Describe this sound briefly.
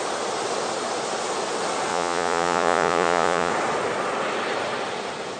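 Ocean surf breaking on a beach.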